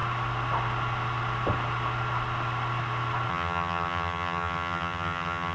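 Steady electrical hum and hiss of the recording's background noise, with two faint clicks, just under one second and just under one and a half seconds in.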